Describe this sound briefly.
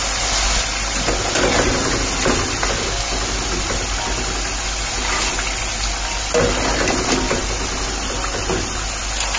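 Potato sticks sizzling steadily as they fry in hot oil.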